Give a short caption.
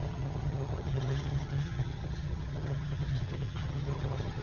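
Jeep Wrangler driving slowly along a rocky dirt trail: a steady low engine rumble with the tyres crunching over gravel and a few sharp stone clicks. It is heard from a camera mounted outside by the front wheel, with some wind noise on the microphone.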